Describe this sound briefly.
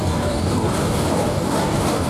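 Steady rumble of a vehicle driving through heavy rain, heard from inside the cabin: tyre and road noise mixed with rain on the windshield and roof.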